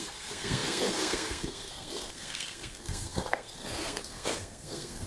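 A large sheet of thin cardboard rustling and flexing as it is handled, with a few light knocks.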